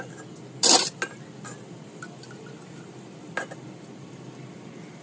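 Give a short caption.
Water poured from a jug onto the soil of a terracotta pot, a soft steady pour. A few light knocks and clinks break in.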